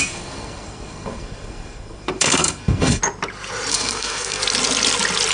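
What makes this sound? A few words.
sink tap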